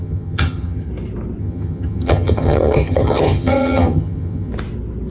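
Small clicks and clatter as a Lee powder measure is handled and adjusted by hand, building to one sharp click a bit past halfway. A short buzzing tone follows for about half a second.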